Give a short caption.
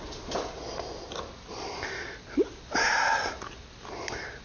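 Rummaging through a tool bag: scattered clicks, clinks and rustling as tools are moved and lifted out.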